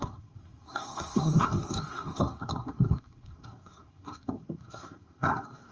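Irregular rustling, scraping and knocking handling noise, busiest in the first half, with a sharp knock a little after the middle.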